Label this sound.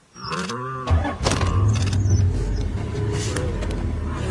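car engine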